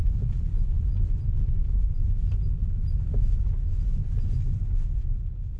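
Car driving on a gravel forest road, heard from inside the cabin: a steady low rumble of engine and tyres, with a few light clicks from the road now and then.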